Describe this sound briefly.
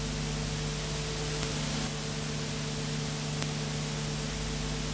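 Steady hiss with a low electrical hum and no other sound: the empty soundtrack of a silent 8mm film transfer.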